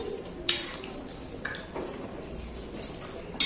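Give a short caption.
Close-miked eating sounds: wet chewing and lip smacks while eating rice and fish curry.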